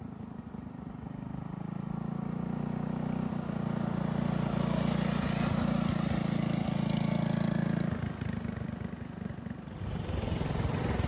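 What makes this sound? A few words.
mini bike engine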